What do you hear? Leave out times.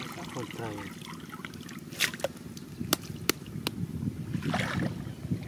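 Shallow water splashing and sloshing in irregular bouts as a woven basket is dipped and scooped through a muddy flooded rice field, over a steady low hum.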